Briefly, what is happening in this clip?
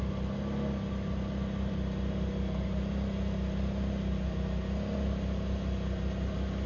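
2021 Mercedes-AMG GT Black Series's twin-turbo V8 idling steadily through its quad-tip exhaust. Three short sharp clicks sound over the idle.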